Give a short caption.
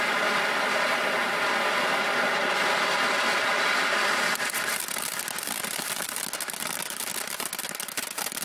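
A Buzz Saw fountain firework spraying sparks with a steady pitched buzz over a hiss.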